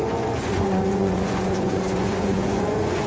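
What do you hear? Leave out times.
BMW M3 rally car's engine heard from inside the cabin at full stage speed, its pitch repeatedly rising and falling as the driver accelerates, lifts and changes gear.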